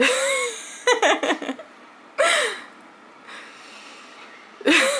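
A few short vocal exclamations and gasps rather than words, most falling in pitch: one just after the start, a quick cluster about a second in, another near the middle and one more just before the end.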